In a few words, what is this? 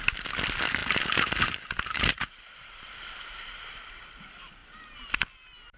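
water slide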